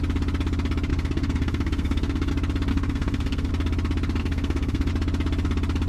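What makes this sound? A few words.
boat engine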